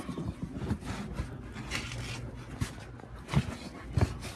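Handling noise from a phone camera being carried about: scattered rustles and knocks, with a few sharper clicks near the end.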